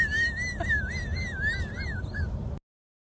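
A high, wavering whistle that wobbles up and down in pitch for about two and a half seconds, over the low rumble of road noise inside a moving car. All sound cuts off suddenly about two and a half seconds in.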